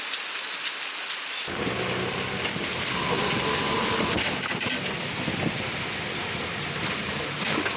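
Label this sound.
rain, vehicle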